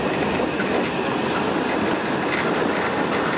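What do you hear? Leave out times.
Small narrow-gauge park railway train running along its track, a steady noise of wheels on rail heard from an open passenger carriage.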